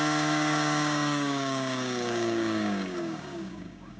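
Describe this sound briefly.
Portable fire pump's engine running at high revs, driving water to the hose jets.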